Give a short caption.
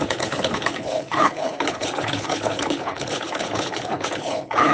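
Cricut Maker 3 cutting machine cutting white Smart Vinyl without a mat: its motors whir steadily as the blade carriage shuttles along the rail and the vinyl feeds back and forth. Frequent short, louder whirs mark the quick moves.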